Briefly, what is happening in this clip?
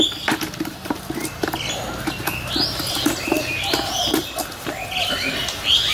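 Caught fish flapping against the ground and cast net, and the net rustling as the fish are picked out by hand.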